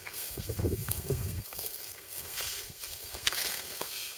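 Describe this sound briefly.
Footsteps and rustling on dry farm ground, a run of irregular crunching steps.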